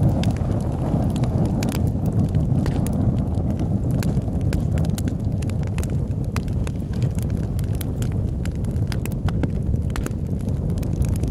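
Fire in a fireplace crackling faintly: irregular sharp pops, roughly one a second, over a low steady rumble of flame.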